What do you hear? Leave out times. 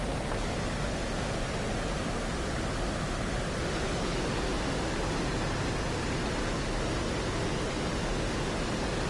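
Small waterfall pouring over a stone ledge, a loud, steady rush of falling water.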